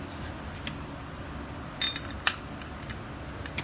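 A few light metallic clinks of hand tools being handled, two clear ones about two seconds in and fainter ticks near the end, over a low steady hum.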